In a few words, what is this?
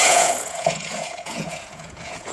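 frying pasta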